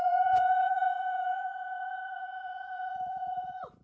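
A person's voice holding one long, loud, high-pitched "ooh", swooping up into the note, sustaining it for nearly four seconds and dropping off at the end. There is a sharp click about half a second in.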